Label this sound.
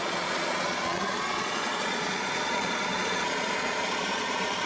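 propane torch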